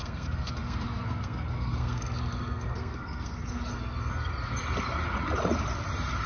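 Outdoor lakeside ambience: a steady low hum, with a pitched tone in it that fades out about two-thirds of the way through, and a few faint bird chirps.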